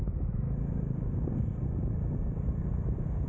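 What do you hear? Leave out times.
Bajaj Dominar motorcycle riding along a wet road: a steady low rumble of engine, tyres and wind buffeting the microphone.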